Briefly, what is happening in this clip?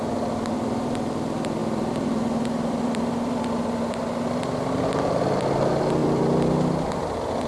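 Motorcycle engine running while riding, with wind and road noise.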